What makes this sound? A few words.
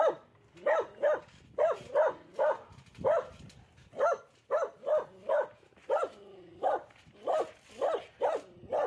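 barking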